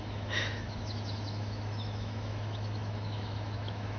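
Outdoor garden ambience: a steady low hum with faint, short bird chirps scattered through it, and a brief rush of noise about half a second in.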